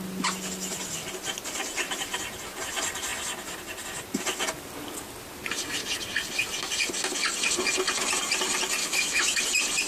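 Red Sharpie marker tip scratching faintly across the hard plastic of a blow mold as it is colored in, the strokes getting busier and a little louder from about five and a half seconds in.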